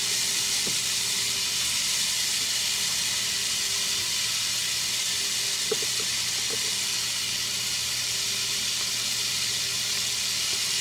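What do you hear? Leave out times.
Diced onion, mushroom and zucchini sizzling as they fry in a stainless steel pot, stirred with a wooden spoon.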